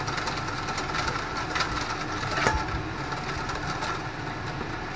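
Wire whisk beating in a stainless steel mixing bowl, a steady clatter of metal on metal. Olive oil is being drizzled in slowly to emulsify the Caesar dressing.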